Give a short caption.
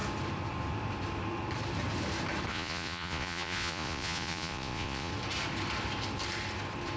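A continuous low rumbling drone.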